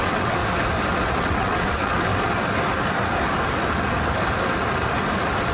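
Steady rushing noise of riding a bicycle at speed: air rushing over the microphone and tyres rolling on the cycle path.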